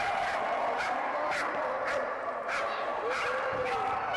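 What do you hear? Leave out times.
Several dogs barking and yipping over and over, short sharp barks coming thick and overlapping, with people's voices underneath.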